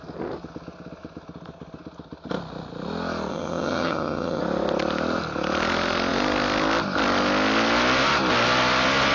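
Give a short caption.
Yamaha YZ250F four-stroke single-cylinder dirt bike engine riding along, its pitch rising and stepping down again and again as it accelerates and shifts through the gears.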